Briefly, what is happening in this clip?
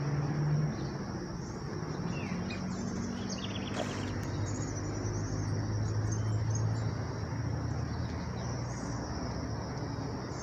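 Outdoor ambience of a steady, high-pitched insect drone, with scattered short bird chirps and a low, steady hum underneath.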